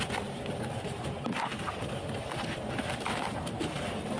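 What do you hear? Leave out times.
Handfuls of dry, stony sand-and-cement mix being squeezed, crumbled and sifted back into a bucket, with a few sharp cracks as lumps break.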